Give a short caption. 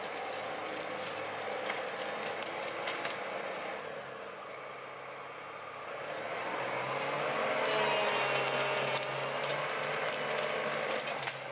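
Valtra A124 forestry tractor working under load as it pulls a loaded log trailer with hydraulic wheel drive.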